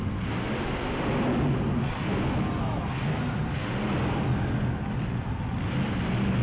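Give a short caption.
Monster truck engine revving hard at high throttle as the truck rears into a wheelie.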